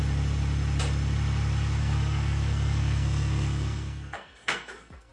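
Ventrac tractor's engine idling steadily with a low hum, fading away about three and a half seconds in. A few sharp clicks follow near the end.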